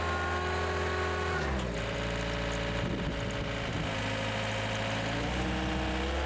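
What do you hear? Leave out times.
The diesel engine and drivetrain of a Hyundai R555W-7 wheeled excavator running steadily while its wheels turn off the ground.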